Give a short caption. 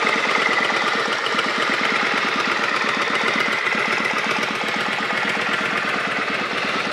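A 1993 Kawasaki Vulcan 750's V-twin engine idling steadily.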